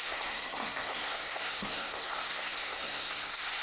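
Spinach (palak) pooris deep-frying in hot oil in a stainless steel kadhai: a steady sizzle with small crackles, as a slotted spoon presses them so they puff up.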